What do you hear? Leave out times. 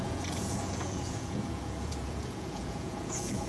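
Truck engine running low and steady, heard inside the cab as the lorry creeps forward at walking pace, with a few short clicks.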